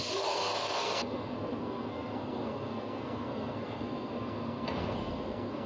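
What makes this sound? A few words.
spray gun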